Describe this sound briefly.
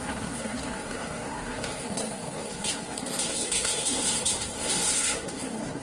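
Belt-driven sand hammer mill starting up after its hammer blades were replaced.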